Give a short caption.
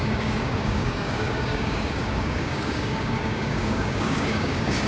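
Double-stack intermodal freight train's container well cars rolling steadily past, with a continuous rumble and wheels clicking over the rail joints.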